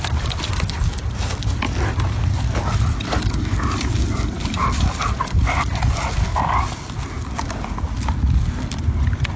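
Dogs playing tug of war with a long stick: paws scuffling and crunching on wood chips and the stick knocking and scraping, with a few short dog noises in the middle and one sharp knock about five and a half seconds in.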